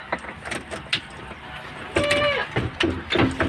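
Hand tools clicking and clinking against metal engine parts in irregular sharp taps, with a brief voice sound about two seconds in.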